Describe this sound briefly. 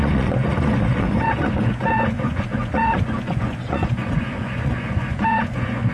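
MendelMax 2 RepRap 3D printer printing: its stepper motors churn and whine as the head moves, with short higher-pitched notes on a few of the moves, over a steady low hum.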